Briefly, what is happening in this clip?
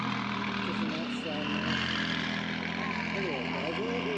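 McLaren GT race car engine idling.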